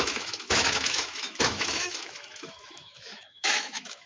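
Shovelfuls of earth and gravel thrown into a grave: four sudden gritty rushes about a second apart, each dying away.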